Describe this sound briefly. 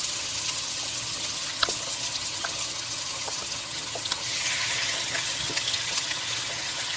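Seasoned chicken pieces frying in hot oil with garlic, a steady sizzle. A wooden spoon stirs, scraping and tapping against the pan with small clicks.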